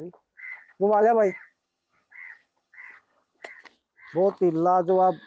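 Men's voices: a short, loud call about a second in, then a burst of talk near the end. Faint, short calls repeat in the background.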